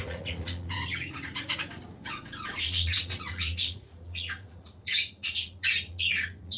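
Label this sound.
pigeon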